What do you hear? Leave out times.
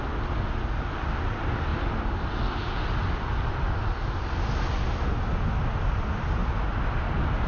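A car driving along the road: steady tyre and engine noise.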